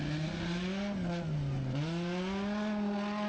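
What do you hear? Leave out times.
Off-road 4x4's engine revving up and down over and over under load as it works through a dirt trench.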